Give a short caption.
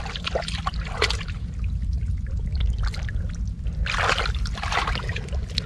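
Hands and bare feet sloshing in shallow muddy water, with uneven splashes and wet slaps as mud is scooped up and dumped on the bank.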